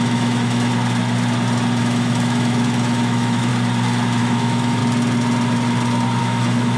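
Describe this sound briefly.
Milling machine spindle running steadily with an end mill turning, a constant hum with a few fixed tones, as the cutter is fed in to touch down on the side of the steam engine bed.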